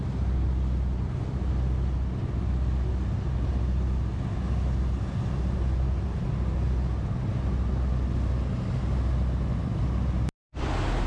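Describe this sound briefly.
Tour riverboat's engine droning steadily under way.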